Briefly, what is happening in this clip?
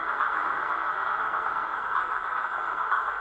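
Zimo MX645 sound decoder in a Roco ÖBB 2143 model locomotive playing its factory 12-cylinder diesel engine sound through twin small sugar-cube speakers.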